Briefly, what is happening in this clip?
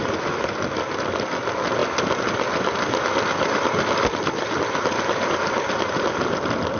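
Lego 9V train's motor whirring and its plastic wheels rattling along the track, with rapid clicks, heard from a camera riding on the train.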